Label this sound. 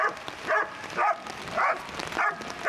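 dog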